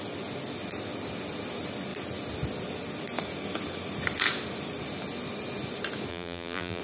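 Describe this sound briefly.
Small metal dissecting scissors snipping through frog skin around the ankle in a circular cut.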